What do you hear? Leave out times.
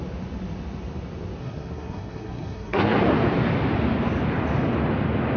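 Low rumble of distant jet aircraft with wind noise on the microphone.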